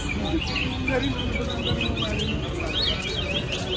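Birds chirping in a steady chatter of quick, high up-and-down chirps, with faint voices in the background.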